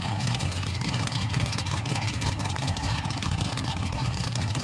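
Monster truck engine idling with a steady low rumble, cutting off suddenly near the end.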